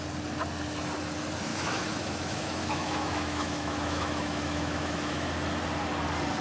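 Toyota Hilux pickup's engine pulling at steady revs while the truck drives through deep red mud, over a loud rushing hiss. The engine note drops just before the sound cuts off.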